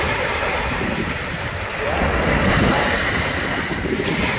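Small shore-break waves washing up and hissing on a sandy beach, with wind buffeting the microphone; the wash grows louder about halfway through.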